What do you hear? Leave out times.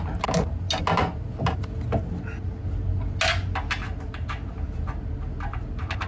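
Irregular light clicks and taps of a chrome metal license plate frame and its mounting bolts being handled and fitted against a motorcycle's rear fender.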